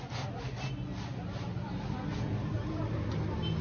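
Metal ice-cream pot being churned by hand in a bed of crushed ice, grinding and scraping against the ice with a repeated rasp, over a steady low hum.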